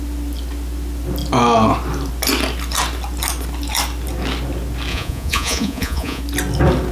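Close-miked chewing of a tortilla chip dipped in queso: a string of short, sharp crunches and wet mouth sounds.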